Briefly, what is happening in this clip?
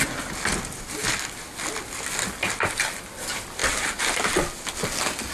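Footsteps crunching over fire-charred debris and broken wood.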